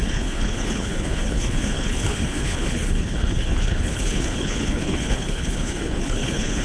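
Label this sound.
wind noise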